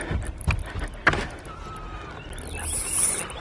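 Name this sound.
fishing reel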